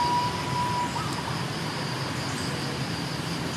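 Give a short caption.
Steady, high, pulsing insect trill over a low background hum.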